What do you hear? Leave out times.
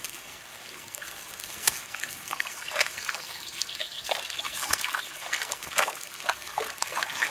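Eurasian beaver foraging in wet mud at the water's edge: quiet, irregular wet clicks and small splashes, over a faint trickle of water.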